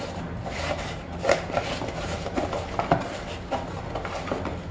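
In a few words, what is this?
plastic container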